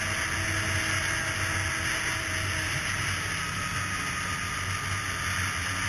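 Polaris two-stroke snowmobile running at a steady trail speed: a continuous engine drone mixed with track and wind noise.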